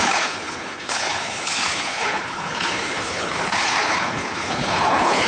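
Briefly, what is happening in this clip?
Ice hockey game in an indoor rink: spectators and players talking and shouting over one another, with frequent sharp clacks and thuds of sticks, puck and bodies against the boards and ice. The voices swell in several loud bursts.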